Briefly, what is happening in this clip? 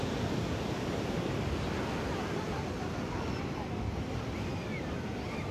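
Crowd chatter from many people under a steady rushing noise.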